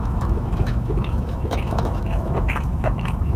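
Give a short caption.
A person chewing a mouthful of a chicken sandwich with bacon and onion rings, close to the microphone. Many small irregular wet mouth clicks and light crunches are heard.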